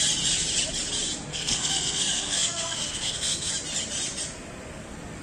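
A flock of parrots (cotorras) screeching in the treetops, a dense, high-pitched chatter that breaks off briefly about a second in and stops abruptly near four and a half seconds in.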